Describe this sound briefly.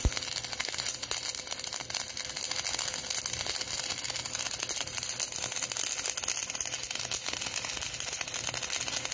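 MIG welding arc burning steadily as it fills a 10 mm gap: a continuous crackling hiss with sharp spatter pops.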